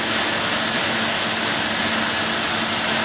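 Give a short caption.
Horizontal machining centre (Hyundai-WIA WH 63 TM) running with its spindle head traversing: a steady whirring hiss over a constant low hum.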